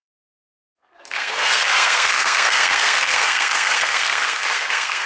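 Crowd applause that comes in suddenly after about a second of silence, holds steady, then slowly fades toward the end.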